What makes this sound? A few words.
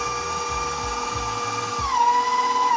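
meat grinder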